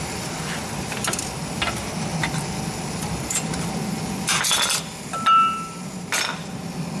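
Scattered metallic clicks and scrapes of a pointed tool working against a brake caliper and its worn-down pads, with a brief high squeak about five and a half seconds in. A steady low hum runs underneath.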